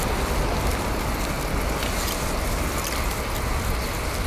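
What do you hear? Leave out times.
Rushing wind and rolling noise on a chest-mounted GoPro during a bicycle ride, with the constant small clicks of the bike's chain lock rattling.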